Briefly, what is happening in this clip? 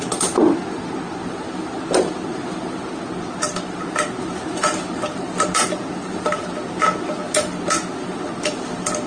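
Small screwdriver working the screw of a pan handle against the metal bracket of an aluminium kadai pan: irregular metal clicks and ticks.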